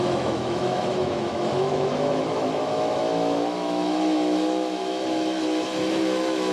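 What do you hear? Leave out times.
Gasoline engine of an open-gas 4x4 pulling truck, a Chevrolet square-body pickup, running hard under load as it drags a pulling sled, its pitch wandering up and down through the run.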